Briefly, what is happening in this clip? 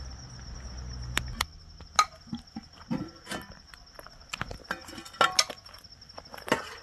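Crickets chirping in one steady high note, with footsteps and scattered clicks and knocks.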